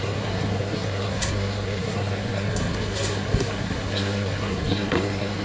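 A person eating instant noodles with a plastic fork: faint wet slurping and chewing, with a couple of sharp clicks about halfway and near the end. A steady low hum runs underneath.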